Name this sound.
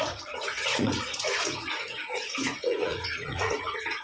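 water splashing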